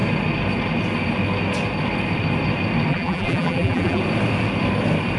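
Fidget spinner spinning on a tabletop, its bearing giving a steady, even whir with a low rumble.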